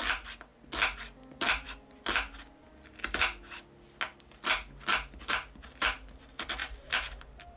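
Chef's knife slicing a red onion on a bamboo cutting board: a crisp cut ending in a knock on the board, repeated about every half second, stopping about a second before the end.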